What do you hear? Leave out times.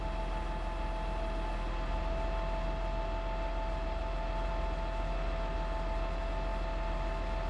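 International 4700 bucket truck running steadily, a low engine rumble with a steady whine over it.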